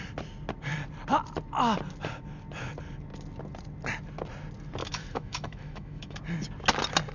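Quick footsteps on concrete and stairs, with short gasping breaths from men running hard.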